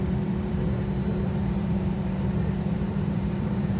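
Steady low drone inside an Airbus A320 passenger cabin, the aircraft's running air and power systems humming evenly, with a faint steady tone above it.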